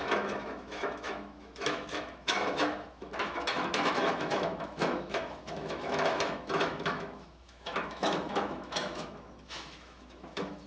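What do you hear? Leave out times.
Pitted steel sheet of a bin clanking and scraping as the panels are worked together and held with a locking clamp.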